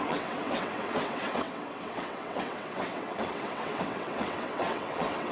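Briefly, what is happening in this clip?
Loaded Woki 100 ore hopper wagons rolling past at close range, their wheels clacking over the rail joints in a steady, continuous rhythm.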